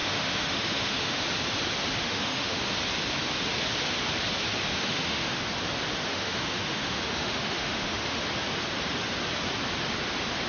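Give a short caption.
Iguazú Falls' many cascades pouring into the gorge: a loud, steady rush of falling water.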